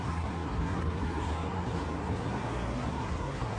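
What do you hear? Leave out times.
Steady low rumble of city street ambience, a distant traffic hum with no distinct events.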